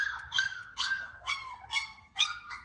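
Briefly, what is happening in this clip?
Husky puppies whining and yipping. There are high-pitched runs of quick yips, with longer whines between them that rise and fall in pitch.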